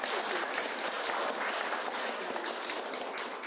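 Audience applauding: steady clapping from many hands, dying down at the end.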